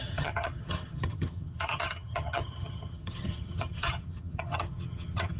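Small metal clicks and clinks, irregular and sharp, as a bolt and its hardware are worked by hand against the metal bracket of a Kuat Sherpa 2.0 hitch bike rack during assembly. A steady low hum sits underneath from about halfway through.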